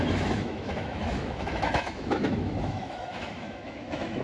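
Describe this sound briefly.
BNSF intermodal train of double-stack container well cars passing close at speed: a steady rush of steel wheels on rail with clickety-clack at the rail joints.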